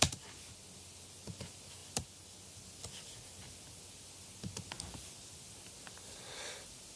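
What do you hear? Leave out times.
Computer keyboard keystrokes and clicks, irregular and sparse.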